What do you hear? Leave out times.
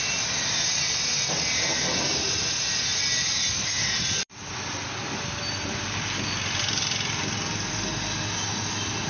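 Concrete mixer truck's diesel engine running as it manoeuvres, with a steady high-pitched whine over the engine noise.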